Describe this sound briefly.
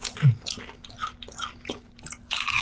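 Potato chips being crunched and chewed in the mouth.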